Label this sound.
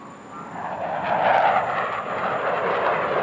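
jet engine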